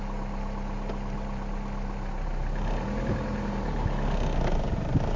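Steady low engine-like hum, with a held low tone that fades out about halfway through.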